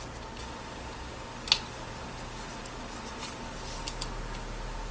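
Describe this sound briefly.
Light clicks and scrapes from the black plastic housing and small parts of a РМГ-1 head demagnetizer being handled and fitted.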